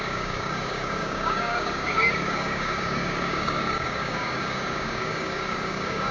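Motorcycle riding along a street, heard through a cheap helmet-mounted action camera's built-in microphone: steady engine and road noise with a thin steady whine, and a few short louder sounds about one to two seconds in.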